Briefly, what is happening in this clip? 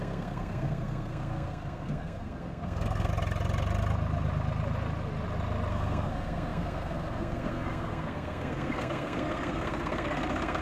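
Swaraj 744 FE tractor's three-cylinder diesel engine running steadily while pulling a fully loaded trolley, growing louder as it comes closer.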